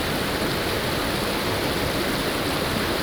種瓜坑溪, 成功里, Puli Township - Stream sound
Stream sound
Binaural recordings
Sony PCM D100+ Soundman OKM II